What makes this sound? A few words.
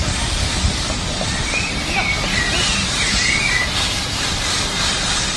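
bird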